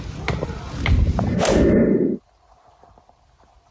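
Footsteps climbing stairs with metal nosings, about two steps a second, with one louder sharp knock about one and a half seconds in. The sound cuts off suddenly before halfway through.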